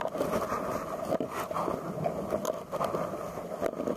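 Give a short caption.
Paddling a plastic sit-on-top kayak: water splashing and sloshing with the paddle strokes, with frequent sharp knocks and clatter.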